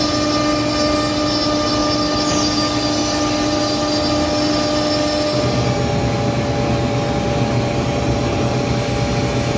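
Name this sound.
CNC router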